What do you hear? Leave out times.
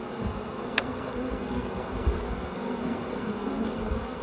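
A swarm of honey bees buzzing close by.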